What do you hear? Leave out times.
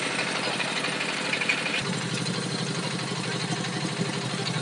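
Small single-cylinder stationary engine running steadily, driving a dough extruder for rope pitha.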